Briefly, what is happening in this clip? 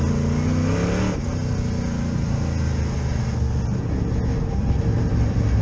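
Race car engine heard from inside the cockpit, running hard at a steady pitch.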